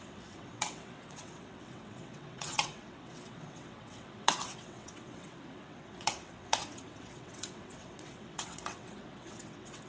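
Steel spoon stirring raw prawns with spice paste in a plastic bowl. It makes irregular sharp clicks and taps against the bowl, about one a second, with soft squishing in between.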